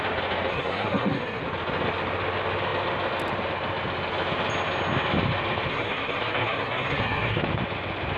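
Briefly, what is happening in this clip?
Fishing boat's open inboard engine running steadily under way, mixed with the rush of wind and water spray against the hull.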